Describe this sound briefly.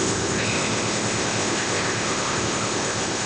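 An engine-driven machine running steadily at an even speed, a constant hum under a wash of noise.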